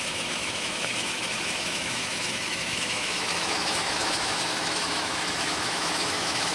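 Chicken pieces sizzling as they brown in a frying pan, a steady dense sizzle that cuts off abruptly near the end.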